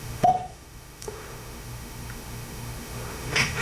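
Cork stopper pulled from the neck of a whisky bottle, giving one sharp pop about half a second in, with a brief ring after it.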